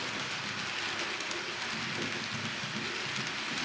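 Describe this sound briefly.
H0-scale model train, an EU44 electric locomotive model pulling passenger coaches, rolling past on curved track.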